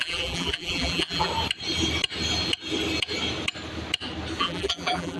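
Metal rasping from a socket wrench on a long steel bar being worked back and forth on a bolt of a hydraulic breaker's cylinder block, in regular strokes about twice a second, with a few light metal clinks near the end.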